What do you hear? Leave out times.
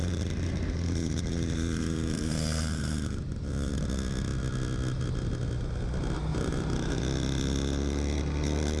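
Motorcycle engine accelerating up through the gears.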